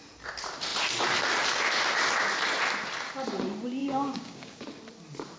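A small audience clapping for about two and a half seconds after a poem reading, beginning about half a second in and fading out, followed by a brief spoken remark.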